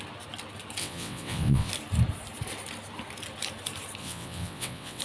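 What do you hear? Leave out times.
Glossy ribbon strips being handled and folded by hand.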